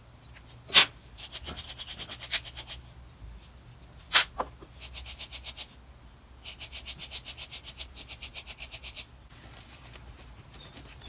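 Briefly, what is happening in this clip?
Hand wire brush scrubbing grime off small brass plane parts in rapid back-and-forth strokes.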